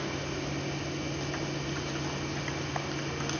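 Table tennis rally: light ball clicks off bats and table about twice a second over a steady low hum. Near the end a high, steady squeal starts and carries on.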